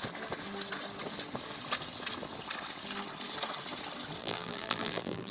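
Oxen hooves and a wooden plough squelching and splashing through a flooded, muddy paddy field: irregular wet clicks and splashes. They thin out about five seconds in.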